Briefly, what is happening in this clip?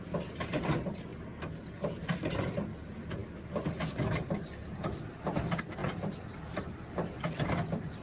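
Massey Ferguson MF 12 square baler running with its rebuilt plunger and new chains.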